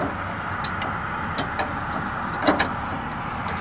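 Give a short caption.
Sharp metal clicks and clanks from the mower deck's height-adjustment linkage and its anti-scalp wheel bracket being set by hand.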